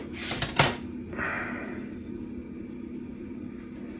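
A few light clicks and clinks of small hard objects, the loudest just under a second in, followed by a short soft rustle, over a steady low background hum.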